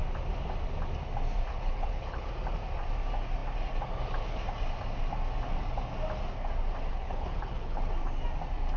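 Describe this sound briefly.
Steady engine and road rumble heard from inside a vehicle's cab, deepest in the bass.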